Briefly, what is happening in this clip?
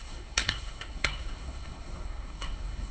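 Crocheted acrylic yarn rustling as a darning needle is worked through it.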